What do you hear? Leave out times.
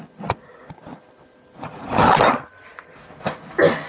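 Rustling and scattered knocks from rummaging through a coat pocket.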